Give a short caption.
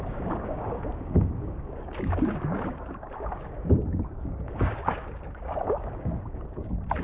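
Storm waves sloshing and slapping against a boat's hull, heard muffled from inside the cabin as a steady wash broken by frequent short splashes.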